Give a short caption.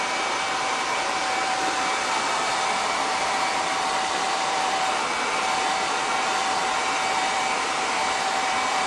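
Handheld hair dryer running steadily, blowing air with an even rush and a steady motor whine.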